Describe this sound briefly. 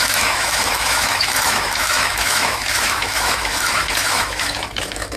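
Hand coffee grinder with conical burrs being cranked, crunching coffee beans.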